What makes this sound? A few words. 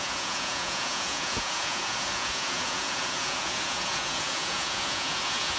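steam locomotive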